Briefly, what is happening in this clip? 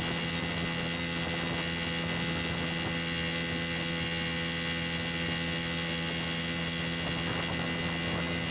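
Outboard motor running at a steady cruising speed, pushing a small boat along a river, with the water rushing along the hull. Its pitch and level hold even.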